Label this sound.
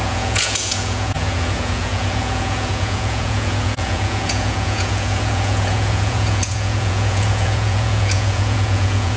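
machine hum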